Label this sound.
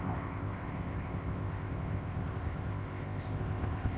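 vehicle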